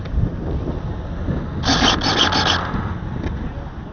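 Handling noise on a small action camera: hands and clothing rubbing and scraping against the camera as the glider it is mounted on is held and turned, with a louder burst of several quick scrapes about two seconds in.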